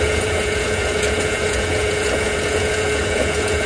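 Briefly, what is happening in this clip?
Glassblowing hand torch flame hissing steadily on a glass tube turning in a glass lathe, with a steady mid-pitched hum underneath.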